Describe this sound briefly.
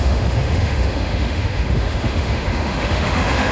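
Freight cars of a CSX mixed manifest train rolling past: a steady low rumble of steel wheels on rail with clickety-clack over the rail joints.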